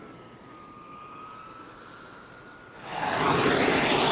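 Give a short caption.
Small gas-turbine engines of large-scale RC model jets running with a steady rushing whine as the models come in to land.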